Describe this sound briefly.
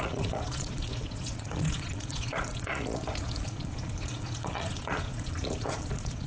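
Wooden spoon stirring elbow macaroni through thick cheese sauce in a ceramic bowl: wet stirring with scattered sharp clicks as the spoon knocks against the bowl, over a steady low hum.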